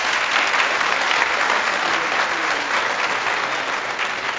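An audience in a large hall applauding, with the clapping holding steady and starting to fade near the end.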